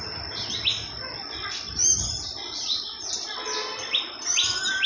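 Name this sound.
bird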